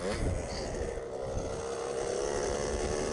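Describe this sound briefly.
Kawasaki dirt bike engine running.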